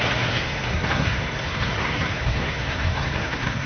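Frozen broccoli florets and chopped onions sizzling steadily in a hot frying pan, with light crackles as the ice on the frozen broccoli meets the hot fat.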